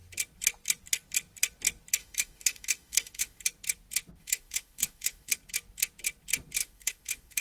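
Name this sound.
clock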